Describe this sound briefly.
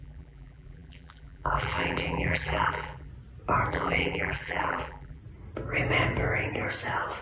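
A woman whispering softly in short phrases.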